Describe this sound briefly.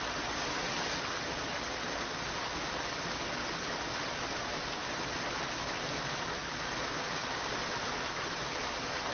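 Fountain water jets splashing down into a shallow basin.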